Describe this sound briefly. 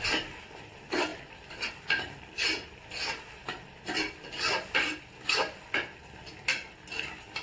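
A metal spoon stirring thick tomato masala in a pressure cooker.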